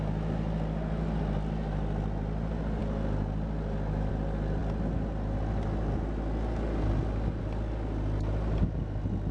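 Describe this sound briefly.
Bobcat skid-steer loader's diesel engine running steadily.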